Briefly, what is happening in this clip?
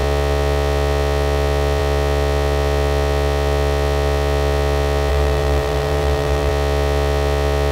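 Steady electrical hum made of several constant tones.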